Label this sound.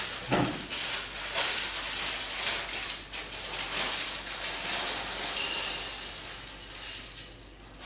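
nestling birds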